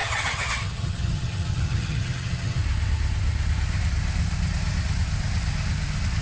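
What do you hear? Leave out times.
A 2000 Yamaha V-Max 1200's 1198 cc V4 engine.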